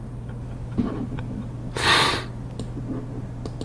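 Near-quiet room with a few faint small clicks and one short breathy rush of air about two seconds in, a person exhaling close to the microphone.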